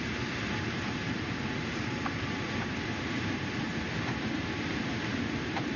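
Steady cabin rumble of a Boeing 787 Dreamliner on final approach, heard from inside the cabin: engine and airflow noise with a few faint clicks.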